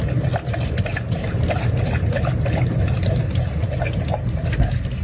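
Kitchen faucet running a thin stream onto a stainless-steel sink, a steady splashing with many small irregular splashes as a golden retriever laps at the stream.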